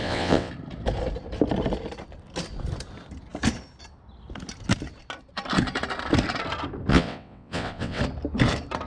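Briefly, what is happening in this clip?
Wooden slats being wrenched out of a metal bed frame's plastic slat clips and tossed onto hard ground: repeated clattering knocks of wood, snapping and rattling of the metal frame.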